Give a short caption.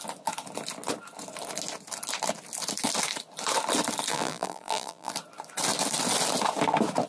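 Clear plastic shrink-wrap being torn and peeled off a book, crinkling in irregular bursts.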